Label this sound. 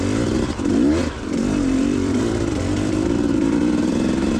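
dirt bike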